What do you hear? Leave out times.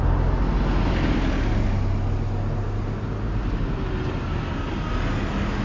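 Road traffic going by: a steady rumble of engines, with the hiss of cars and trucks swelling and fading as several pass close.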